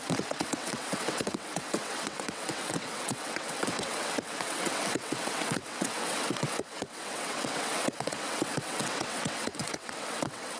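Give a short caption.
Mountain stream rushing over stones: a steady hiss of water with a dense, irregular run of sharp splashes and drips.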